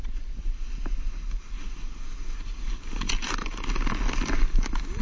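A sled sliding down over snow: a steady scraping hiss with a low rumble from wind and handling on the camera's microphone, growing louder from about halfway through as the sled picks up speed.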